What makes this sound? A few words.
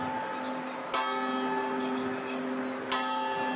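ship's bell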